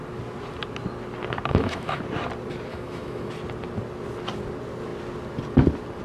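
Kittens batting small game pieces around on a cardboard board-game board. A few sharp clicks and knocks come through, one about one and a half seconds in and several close together near the end, over a faint steady hum.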